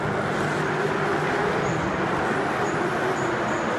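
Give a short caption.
Two drift cars in tandem, engines revving up and falling back again and again through the corners, over a constant hiss of tyres sliding.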